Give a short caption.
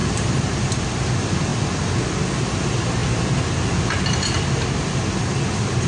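Steady machinery hum.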